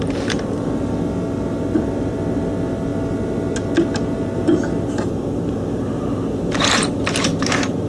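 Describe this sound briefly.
HO-scale brass model steam locomotive running on track: a faint steady motor hum under irregular clicks and clatters.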